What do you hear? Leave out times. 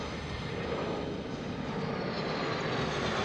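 A C-17 Globemaster III's four Pratt & Whitney F117 turbofan engines in a low flyby.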